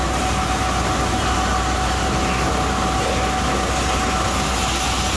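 Steady machinery din of an automated sawmill board-handling line, with chain transfer conveyors and roller decks running. A constant whine sits over a low hum.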